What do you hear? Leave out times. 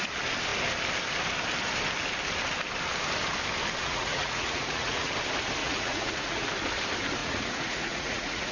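Thin streams of water pouring out of concrete culvert pipes and splashing onto rocks below, a steady rushing and splashing. The flow is much reduced.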